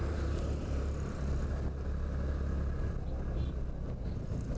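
Motorcycle running at riding speed, heard on the rider's own microphone as a steady low rumble with rushing road and wind noise over it.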